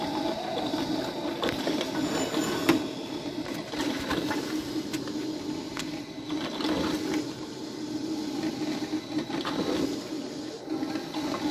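DeLonghi drip filter coffee maker starting to brew, water heating and gurgling up through the machine with a steady hiss and many small irregular pops and clicks.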